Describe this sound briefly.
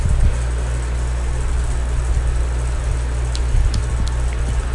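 Steady low hum and hiss of room tone, with a few faint clicks and soft low bumps.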